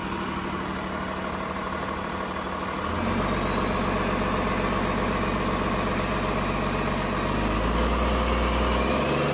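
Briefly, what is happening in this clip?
Hino J08E-VB 7.7 L turbocharged inline-six diesel running on a test stand. It starts at idle, is raised in speed in several steps.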